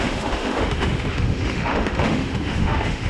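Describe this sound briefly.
Mountain bike descending a rough dirt singletrack: wind buffeting the microphone, with irregular knocks and rattle from the tyres and bike over the ruts.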